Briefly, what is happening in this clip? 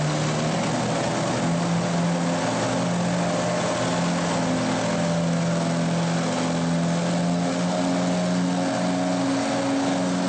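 Antique tractor engine running steadily at a near-constant speed, shifting slightly in pitch a few times.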